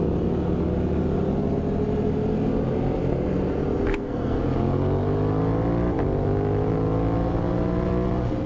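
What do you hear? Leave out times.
Aprilia RS660's 659 cc parallel-twin engine running at speed, its pitch climbing as it accelerates and dropping back between pulls, several times over.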